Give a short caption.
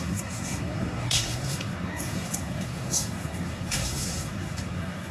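Parathas being laid on a plate and handled: a few light taps and soft rustles over a steady low hum.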